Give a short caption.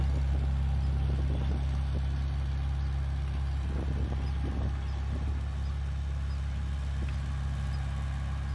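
Diesel engine of a small Komatsu D20A crawler bulldozer running steadily while it works, with scattered clanks.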